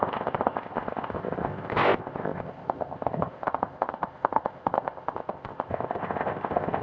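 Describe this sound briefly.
A group of horses galloping hard, a dense continuous rattle of hoofbeats on a dirt road.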